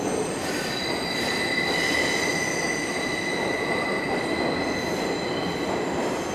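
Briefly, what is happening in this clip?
New York City subway R142 train pulling out along the station platform: a steady, loud wheel-and-rail rumble with high-pitched wheel squeal that comes and goes.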